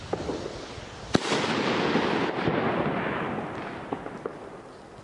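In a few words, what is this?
firework rocket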